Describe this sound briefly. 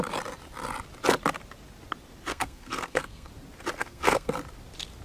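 A knife cutting and scraping the thin black plastic of a bucket cut into spikes: irregular scraping strokes mixed with sharp plastic clicks and snaps.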